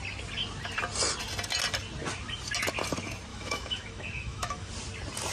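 Small hand shovel scraping and knocking in dry, pebbly soil: a scattering of irregular scrapes and sharp clinks, the loudest about two and three seconds in.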